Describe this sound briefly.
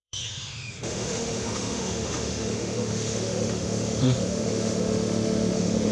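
A motor engine running steadily and slowly growing louder as it draws nearer.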